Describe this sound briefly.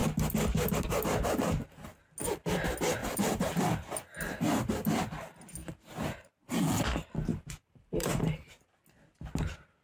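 Kitchen knife sawing through a whole ash gourd on a wooden tabletop.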